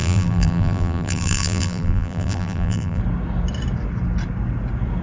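Plastic model-kit sprues and parts being handled, giving light scattered clicks and a short burst of sharper plastic clicks about one and a half seconds in. A faint steady low hum runs underneath.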